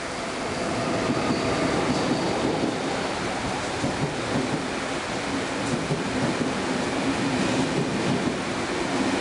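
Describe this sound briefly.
Heavy rain pouring steadily.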